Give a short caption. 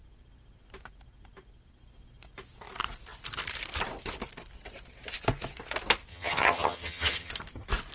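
Rustling, scraping and crinkling of a hardcover picture book and hands handled right against the microphone.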